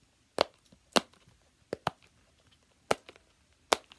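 Silicone push-pop fidget toy, flower-shaped, being pressed from its quiet side: about six sharp single pops at uneven intervals as its bubbles flip through.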